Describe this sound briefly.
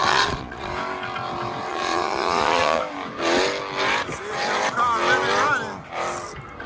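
A car doing a burnout: its engine is revved hard again and again, the pitch rising and falling, while the rear tyres spin on the pavement.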